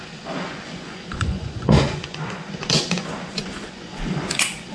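Clinks and knocks of metal plate-lifting tongs and a dish: a thump about one and a half seconds in as the plate is set down on a wooden cutting board, then sharp clicks about a second later and near the end as the tongs come off the plate.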